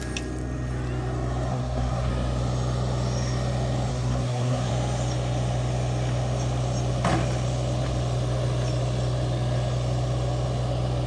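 Engine of a construction machine running steadily, a little louder from about one and a half seconds in, with a single short knock about seven and a half seconds in.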